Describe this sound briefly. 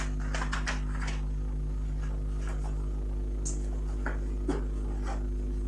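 Paper being loaded into a copier's manual-feed (bypass) tray.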